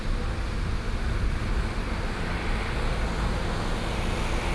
Linsen Rd., Yilan City - walking on the Road
walking on the Road, Traffic Sound, Hot weather
Sony PCM D50+ Soundman OKM II
5 July 2014, 10:28